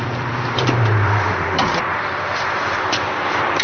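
Petrol-pump hum under a steady background noise, with a few sharp clicks: one strong click a little under two seconds in and a cluster near the end as the fuel filler cap is turned.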